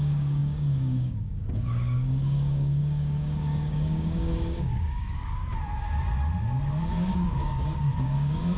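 Turbocharged Volvo wagon's four-cylinder engine running hard under load, heard from inside the cabin, with tyres sliding and squealing as the car drifts. The revs drop sharply about four and a half seconds in, then climb back and hold high.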